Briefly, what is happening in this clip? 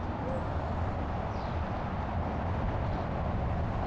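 Outdoor street sound.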